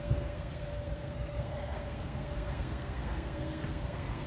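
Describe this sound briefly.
Street traffic rumbling steadily.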